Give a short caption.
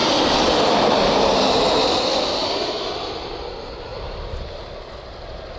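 Twin-engine Airbus A320-family jet airliner on final approach, flying low overhead with its engines giving a steady rumble and whine.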